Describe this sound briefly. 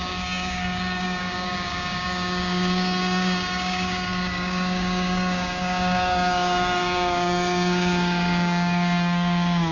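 Radio-controlled nitro airboat's small glow-fuel engine and air propeller running steadily, a continuous high buzzing drone.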